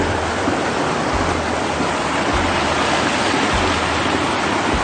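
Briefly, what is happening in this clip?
Small creek water rushing over rocks and little cascades, a steady hiss.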